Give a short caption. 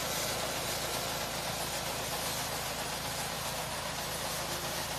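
Small walk-behind rice combine harvester running steadily while it cuts and threshes standing rice: a loud, even mechanical noise of its engine and threshing drum.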